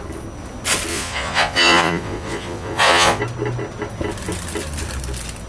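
Kitchen utensils and dishes clinking and knocking: three sharp clatters about one, two and three seconds in, the middle one loudest, then only faint handling sounds.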